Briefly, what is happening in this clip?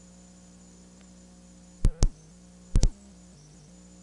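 Steady electrical mains hum on the audio feed, with a few sharp, loud clicks.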